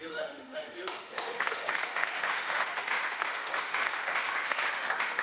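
A roomful of people applauding, starting about a second in after a few spoken words: many hands clapping at once, steady and dense.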